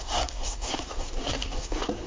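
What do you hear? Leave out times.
Soft white shaved ice being bitten and chewed close to the microphone: a dense, rapid, crackly crunching.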